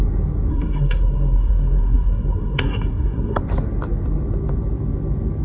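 A few small clicks and taps as a 3.5 mm audio cable and its metal plug are handled over the wireless mic units, over a steady low room hum.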